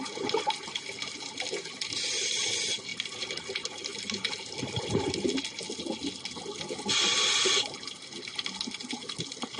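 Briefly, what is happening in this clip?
Underwater sound of scuba breathing.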